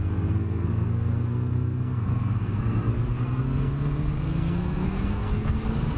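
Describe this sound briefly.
Honda CBF1000's inline-four engine pulling as the motorcycle accelerates: its pitch holds steady.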